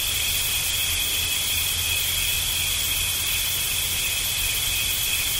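Crickets chirping faintly in a steady, unbroken chorus, a constant high-pitched drone, with a low hum underneath.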